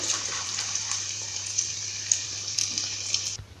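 Eggs frying in hot oil in a pan: a faint, steady sizzle with a few small crackles, which cuts off suddenly near the end.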